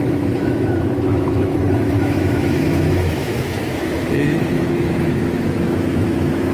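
A 75-horsepower outboard motor drives a speedboat at cruising speed with a steady drone over the hiss of water and wind. Its note sags briefly a little past the middle, then steadies again.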